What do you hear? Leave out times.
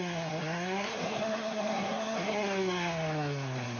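VW Golf II with an aftermarket exhaust, revved while stationary.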